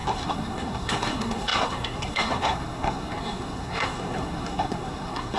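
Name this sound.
metal bracket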